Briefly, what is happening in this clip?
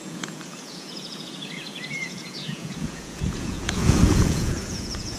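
Birds chirping and trilling in the background, with a few sharp single clicks scattered through.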